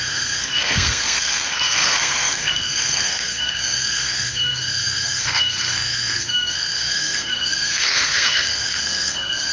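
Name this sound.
insects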